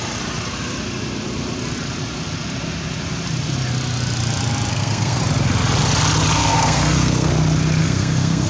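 An engine running with a steady hum, growing louder from about halfway through.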